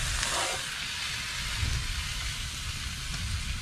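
Deer steaks sizzling in a frying pan on a wood-burning tent stove: a steady frying hiss.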